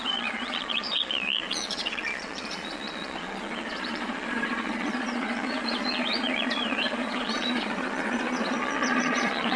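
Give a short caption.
LNER A1 Pacific steam locomotive 60163 Tornado (a three-cylinder 4-6-2) approaching under steam.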